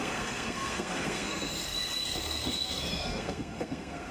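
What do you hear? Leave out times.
JR Kyushu KiHa 47 diesel railcar passing slowly at close range, its diesel engine running loudest as it goes by, with wheels squealing on the curves and points.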